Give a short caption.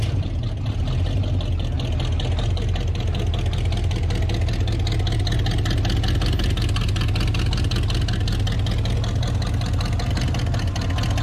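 An engine idling steadily, with no revving.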